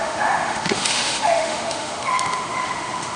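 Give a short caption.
Hunting hounds baying while running deer on a dog drive.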